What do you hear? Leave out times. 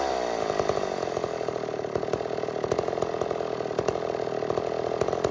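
McCulloch 550 two-stroke chainsaw cutting through fir at a steady, loaded pitch.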